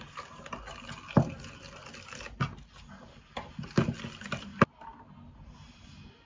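Wooden chopsticks stirring a liquid marinade in a glass dish: wet sloshing with repeated sharp clicks and taps of the chopsticks against the glass, which stop about four and a half seconds in.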